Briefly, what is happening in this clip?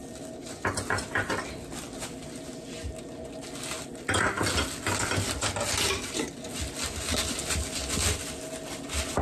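A spoon knocking and scraping in a plastic mixing bowl, with a glass jar being handled, as dried cranberries go into a sticky dough. The clicks and taps are irregular.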